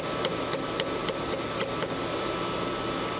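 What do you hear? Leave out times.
Dado mini pulsed laser welder firing along the seam between two chrome stainless steel plates.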